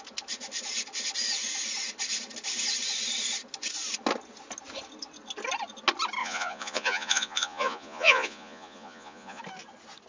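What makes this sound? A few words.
cordless drill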